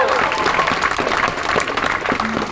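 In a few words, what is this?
crowd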